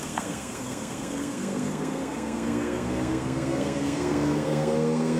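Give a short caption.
ScotRail Class 318 electric multiple unit pulling away from a platform.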